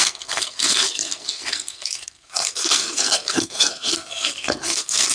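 Artificial leafy vine rustling and crinkling in irregular bursts as it is handled and wrapped onto a compound bow, with one sharp tap near the end.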